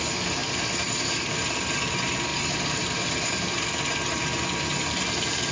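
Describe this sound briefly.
Hardinge DV-59 lathe running steadily while a drill bores a long hole in grade 5 titanium under flowing coolant, with a thin steady whine over an even machine hum.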